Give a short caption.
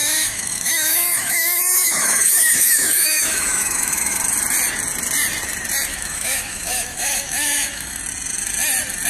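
Nitro engine of an HPI Savage RC monster truck, an LRP ZR.30, running at high revs with a high-pitched, wavering note that revs up and falls away as the truck is driven around.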